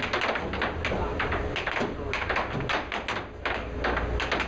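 Air hockey puck clacking against the plastic mallets and the table's rails in a rapid, irregular run of sharp clicks, several a second.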